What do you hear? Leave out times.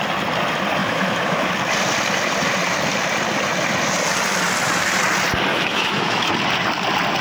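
Water gushing steadily from a 3-inch tubewell delivery pipe into a concrete tank, splashing and churning the water in it.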